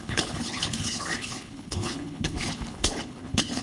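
Bori (dried lentil dumplings) sizzling in shallow oil in a kadai while a metal spatula scrapes and knocks against the pan to turn them, a stroke every second or so. They are being fried to a reddish brown.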